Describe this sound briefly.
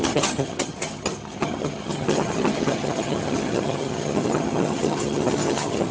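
Passenger train running, heard from aboard a coach: a steady rumble and rattle with irregular clicks of the wheels over the rail joints.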